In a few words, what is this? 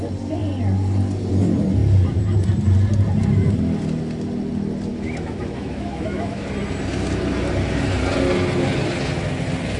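vehicle engine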